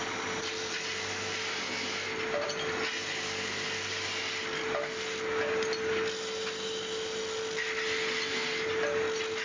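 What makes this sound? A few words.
disc grinder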